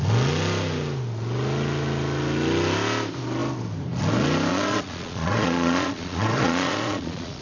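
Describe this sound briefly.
Rock bouncer buggy's engine revving hard in repeated bursts.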